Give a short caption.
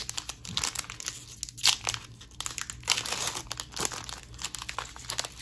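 Foil wrapper of a Panini Prizm Draft football card pack being torn open and peeled back by hand.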